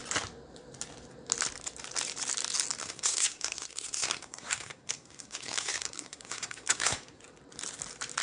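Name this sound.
card wrapper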